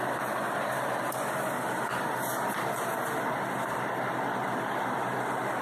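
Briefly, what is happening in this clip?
Steady background noise, an even hiss at a constant level.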